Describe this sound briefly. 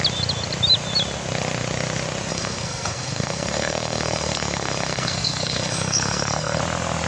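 Steady low rumble.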